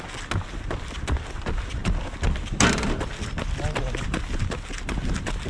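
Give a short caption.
Running footsteps of two runners on an asphalt path.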